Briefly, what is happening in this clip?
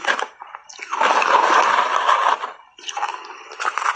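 Close-up crunchy, squeaky chewing of big bites of shaved ice coated in milk powder, heard as quick crackly crunches.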